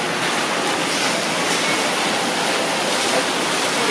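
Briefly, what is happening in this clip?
Steady rushing noise beside a Hiroshima Electric Railway 1000-series low-floor tram standing at a covered station stop with its doors open: the even hum and hiss of the stationary tram and the busy stop around it.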